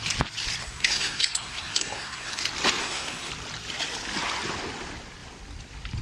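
Shallow water splashing and lapping at the shore as hands dip into it, with a run of sharp splashes and crackles in the first three seconds that soften toward the end.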